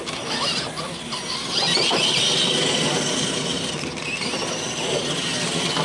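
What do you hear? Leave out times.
Electric radio-controlled monster trucks whining as they race.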